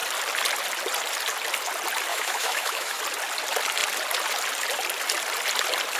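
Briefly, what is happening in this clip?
Shallow stream flowing and babbling over rocks, a steady rush of water with small splashes and trickles.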